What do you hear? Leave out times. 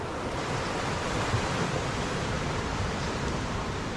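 Surf washing over a boulder shore, a steady rushing hiss of sea water.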